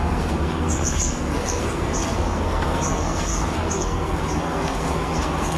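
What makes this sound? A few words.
animal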